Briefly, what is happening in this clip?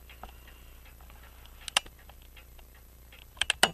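French crystal regulator clock ticking steadily, its open escapement with jewelled pallets beating in beat.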